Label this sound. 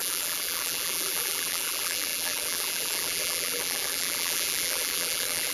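steam locomotive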